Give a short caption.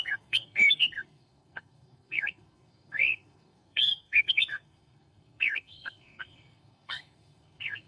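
Red-whiskered bulbul calling.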